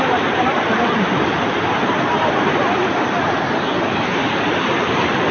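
Steady rushing of fast-flowing floodwater.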